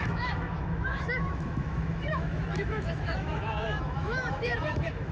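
Several high young voices calling and shouting in short bursts during a youth football game, over a steady low hum.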